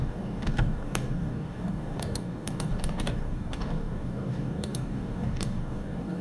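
Irregular taps of computer keyboard keys and mouse clicks, single strokes and short clusters spaced up to a second apart, over a faint steady low hum.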